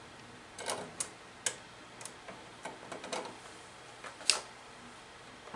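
Scattered light clicks and taps of hands fitting a plastic toggle-switch cover plate and setting a screwdriver to its screws. They come at irregular intervals, with one sharper click about two-thirds of the way in.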